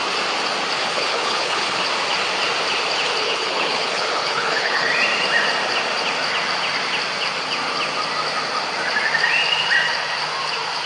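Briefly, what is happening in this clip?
Forest ambience: a steady insect drone with a constant high buzz.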